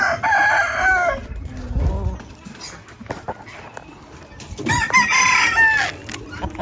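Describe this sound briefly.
Claret gamefowl rooster crowing.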